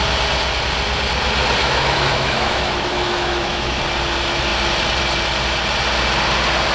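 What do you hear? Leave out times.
The crane truck's engine running steadily at idle while its hydraulic boom lifts the sign.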